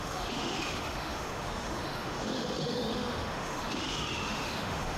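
Slow, rhythmic sleep breathing with a soft rasp on each breath, like gentle snoring, one breath cycle about every three seconds.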